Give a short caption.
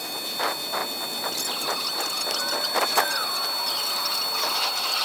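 Shielded metal arc (stick) welding on a steel pipe.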